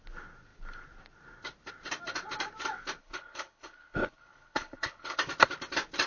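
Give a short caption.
Paintball fire.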